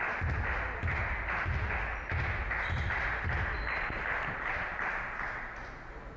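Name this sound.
basketball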